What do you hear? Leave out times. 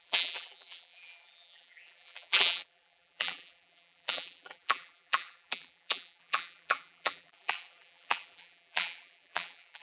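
Machete chopping wooden poles against a log block.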